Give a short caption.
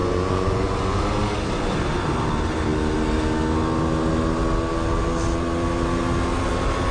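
Simson two-stroke moped engine under way, its pitch climbing as it pulls through each gear and dropping sharply at each upshift, a few times over.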